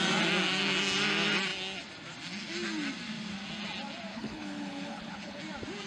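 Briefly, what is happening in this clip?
A pack of two-stroke dirt bikes revving hard together at a race start.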